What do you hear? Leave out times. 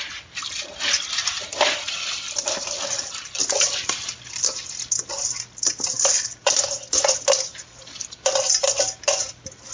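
Raw rice poured from a stainless-steel bowl into a pot of coconut milk: grains rattle and patter off the bowl and into the liquid as a run of scattered clicks and hissing.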